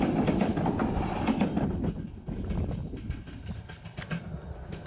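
Train wheels rolling on the rails directly overhead, a loud rumble full of sharp clicks. About two seconds in the last wheels pass and the sound drops to a fainter rumble with scattered clicks as the train pulls away down the track.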